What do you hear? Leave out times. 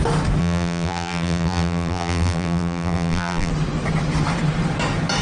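Scattered clicks and knocks of kitchen utensils, a knife on a wooden pasta board and a spoon clinking and scraping in a stainless steel pan, over a steady low hum.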